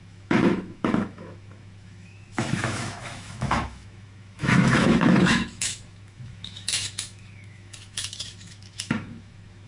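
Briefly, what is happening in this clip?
Handling noises: irregular clicks, knocks and rattles as the coiled air hose with its metal couplers and the power lead with its battery clamps and lighter-socket plug are picked up and moved.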